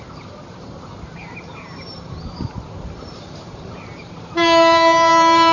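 Diesel locomotive's horn sounding one steady blast of a little under two seconds, starting near the end, over the low rumble of the slowly approaching locomotive; a few faint bird chirps before it.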